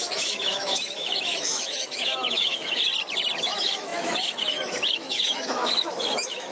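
A cage full of budgerigars chirping and chattering continuously, many birds at once.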